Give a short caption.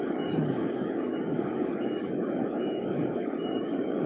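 Steady rush of a shallow rocky river running over rapids.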